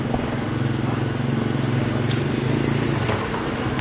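A motor vehicle engine running steadily at low revs, a continuous low hum, with a few faint clicks over it.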